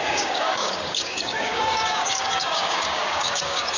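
Basketball bouncing on a hardwood court in a string of sharp, irregular thuds, with a few brief shoe squeaks and steady crowd noise from the arena.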